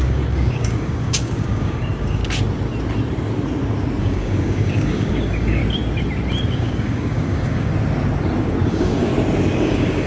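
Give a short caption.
Outdoor street ambience: a steady rumble of road traffic, with small birds chirping now and then.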